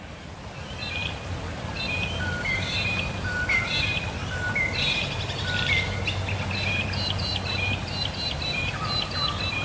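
Field recording of wild birds calling and singing, with short repeated chirps and whistled notes overlapping from several birds, over a steady low rumble. It fades in over the first couple of seconds.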